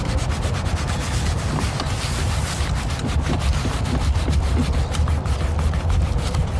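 Hands rubbing over the back of card stock pressed onto inked bubble wrap: a steady scratchy rubbing of skin on paper, dotted with many small clicks.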